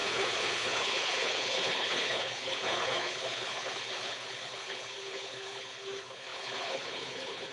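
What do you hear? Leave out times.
Magic Bullet blender: a click.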